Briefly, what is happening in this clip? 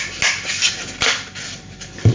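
MJX Bugs 8 racing quadcopter handled in the hands, its motors not running: scattered small clicks, taps and rustles from its frame and propellers.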